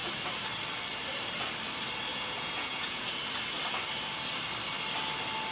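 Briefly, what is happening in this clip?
Bottling and packaging line machinery running: a steady mechanical hiss and rumble with faint scattered clicks.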